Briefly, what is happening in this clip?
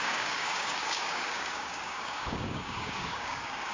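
A pack of racing bicycles approaching and passing close.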